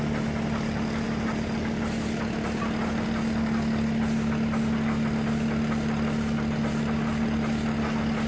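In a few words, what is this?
crane engine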